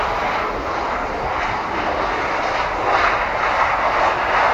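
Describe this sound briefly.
Boeing 737 jet engines on the landing rollout, spoilers up.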